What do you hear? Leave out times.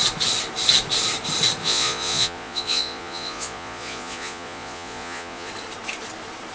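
A .40-calibre bore brush scrubbed quickly back and forth through an HK USP Expert pistol barrel.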